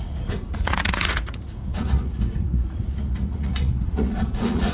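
Rusty exhaust pipe scraping and rubbing as it is twisted and worked loose by hand, with one louder rasping scrape about a second in and smaller scrapes after it.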